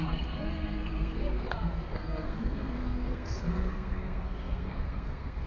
Tibet Road, Huangpu District - Walking on the road
Walking in the street, Traffic Sound, Street, with moving pedestrians, Binaural recording, Zoom H6+ Soundman OKM II